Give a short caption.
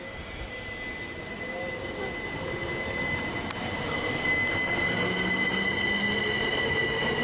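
Southeastern Class 375 Electrostar electric multiple unit pulling away from the platform. Its traction motors give a whine that climbs steadily in pitch as it gathers speed, over a steady high tone and the rumble of wheels on rail. It grows loud as the carriages pass.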